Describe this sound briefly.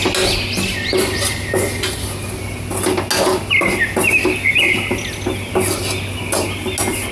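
Metal spoon stirring and scraping a dry grated coconut and wheat flour mixture in a metal kadai, with frequent clinks against the pan.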